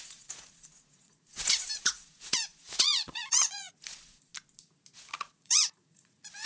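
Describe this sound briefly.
Rustling in a Christmas tree's branches.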